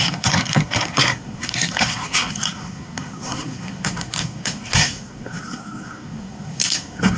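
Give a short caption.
Small clicks and scrapes of a precision screwdriver backing the Phillips shoulder screws out from under the flap of a Dell Precision 5540 laptop's metal bottom cover, with a few sharper knocks as tools and screws are handled on the desk.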